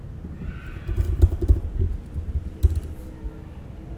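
Typing on a computer keyboard: after a quiet first second, a quick run of keystrokes, then a few scattered taps.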